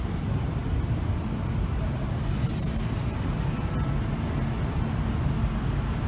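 Kintetsu 12200-series limited express train pulling slowly into an underground station platform: a steady low rumble of the train, with a brief high hiss about two and a half seconds in.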